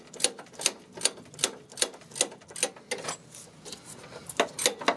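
Ratcheting wrench clicking in an even rhythm, about two to three clicks a second, as a tight nut on the front suspension is turned by hand, with a short lull about three and a half seconds in.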